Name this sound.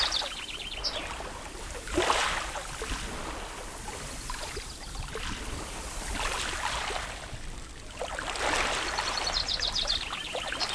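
lake waves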